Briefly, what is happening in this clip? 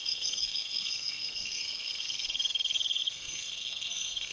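Chorus of calling insects and frogs.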